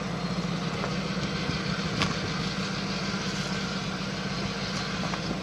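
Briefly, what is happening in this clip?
Steady low engine hum.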